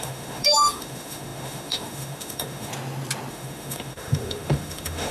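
Sticky pink slime being squeezed and pulled apart by hand: a brief squeak just under half a second in, then faint, scattered sticky clicks and pops.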